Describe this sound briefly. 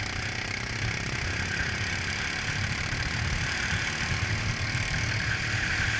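Racing go-kart engine running hard under the onboard camera, its revs rising and falling slowly through the laps.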